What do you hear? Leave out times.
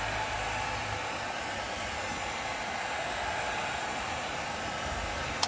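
Handheld electric heat gun blowing steadily, its fan and hot air making an even hiss as it softens a vinyl decal on car paint.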